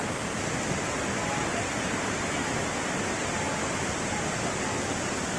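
Steady rush of a mountain stream running over rocks in a gorge, its flow low.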